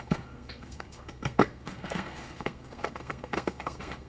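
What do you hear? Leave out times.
Scissors cutting through a collage sheet of glued book pages in a run of short, irregular snips, with some paper rustling as the sheet is handled.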